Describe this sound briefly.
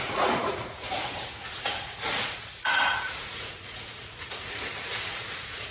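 Small containers being unpacked from a cardboard box and handled on a bathroom countertop: rustling packaging and light knocks.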